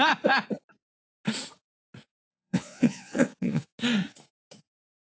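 A person's voice making short wordless sounds and mumbles in two spells, with a short breathy burst between them.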